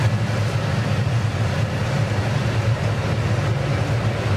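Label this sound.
gas burner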